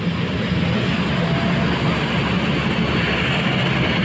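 Twin turboprop engines of a Bombardier Dash 8 Q400 airliner running on the runway: a steady low rumble with a hissing whine that slowly grows louder.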